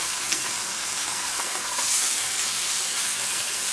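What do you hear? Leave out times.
Marinated pork pieces sizzling steadily skin-side down in a stainless steel pan over very low heat, the skin being seared. A few sharp clicks come as the pieces are turned with metal tongs and a wooden spatula.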